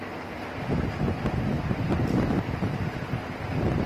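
Uneven low rumble of air buffeting the microphone, louder from about a second in, while a woman bites into and chews a slice of soft cream cake.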